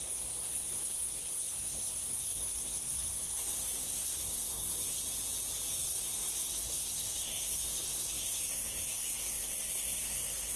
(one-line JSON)
{"title": "綠屋民宿, 桃米里 Puli Township - Birds singing", "date": "2015-08-26 15:47:00", "description": "Birds singing\nZoom H2n MS+XY", "latitude": "23.94", "longitude": "120.92", "altitude": "495", "timezone": "Asia/Taipei"}